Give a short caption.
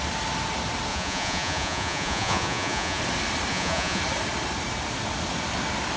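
Automatic rollover car wash running: its rotating brushes scrub over a van with a steady mechanical noise and a thin steady whine throughout.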